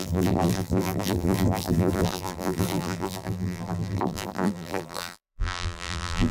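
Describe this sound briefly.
Wooden oar paddling a small plastic boat: splashing in the water and irregular knocks of the oar against the hull.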